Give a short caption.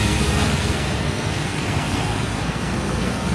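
Street traffic with motorbike and small-truck engines running past.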